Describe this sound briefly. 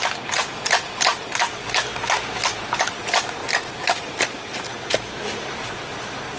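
An Irish cob's hooves clip-clopping on a tarmac road over the noise of a passing vehicle.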